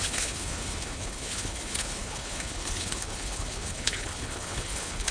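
Small wood fire crackling, with scattered sharp pops and clicks over a steady low rumble.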